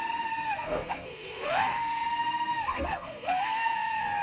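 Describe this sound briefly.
Tinyhawk 2 micro FPV drone's brushless motors and propellers whining at a steady high pitch, picked up by the camera on board.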